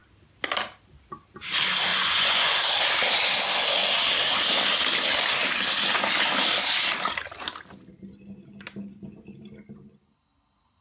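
Kitchen tap running onto frozen mussels in a stainless steel bowl, starting about one and a half seconds in and stopping about five and a half seconds later. Two sharp knocks come before the water, and a few faint clicks follow it.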